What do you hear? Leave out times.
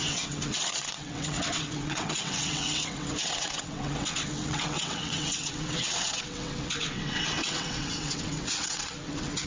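Signode semi-automatic strapping machine running with a steady hum, overlaid by rapid, irregular clacks and snaps as cartons are strapped one after another.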